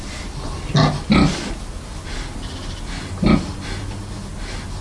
Pigs and bees in Toulcův dvur in Hostivař.